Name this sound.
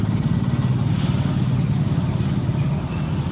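insects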